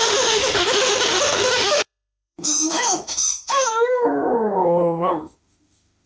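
A dense, noisy sound cuts off abruptly about two seconds in. Then a bulldog puppy tugging a toy gives a few short, sharp yips followed by one drawn-out whine that falls slowly in pitch.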